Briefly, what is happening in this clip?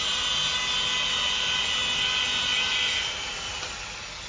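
Mini rotary polisher with a small foam pad running steadily with a high whine as it buffs car paint.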